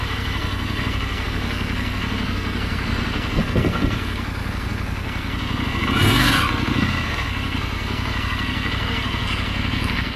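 KTM 890 Adventure R's parallel-twin engine running steadily at low revs, with a short rise in revs a little past halfway through.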